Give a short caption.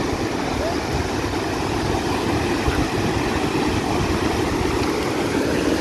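Small waves washing over a shallow sandy shore, a steady rushing hiss, with wind rumbling on the microphone at times.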